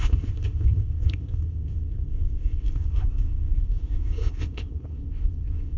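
Steady low hum inside a parked car, with a few faint clicks from handling and one sharper click near the end, after which the sound cuts off abruptly.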